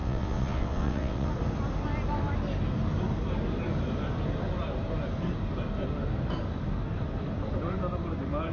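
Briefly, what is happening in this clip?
Busy night-street ambience: voices of people talking at outdoor bar tables over a steady low rumble of city noise.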